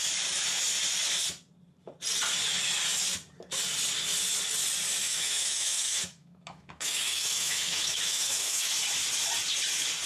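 Kärcher SC4 steam cleaner's nozzle jetting steam with a loud steady hiss, stopping abruptly and starting again three times.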